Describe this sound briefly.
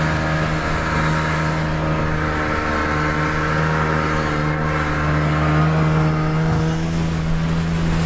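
Snowmobile engine running at a steady speed under way, with a constant drone.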